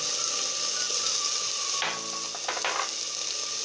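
An onion, garlic and chili-paste aderezo sizzling in hot oil in a clay pot: a steady frying hiss. About two seconds in come a few short scrapes of a wooden spoon stirring it.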